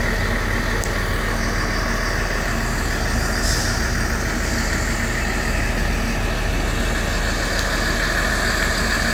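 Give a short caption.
Siemens Desiro Classic diesel railcar rolling slowly past at close range: its diesel engines run with a steady low rumble and a thin high whine.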